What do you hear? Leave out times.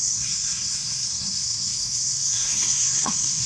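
Steady high-pitched buzzing of insects.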